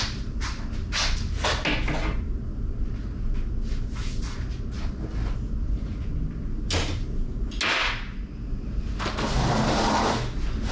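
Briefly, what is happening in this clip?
Household tidying sounds.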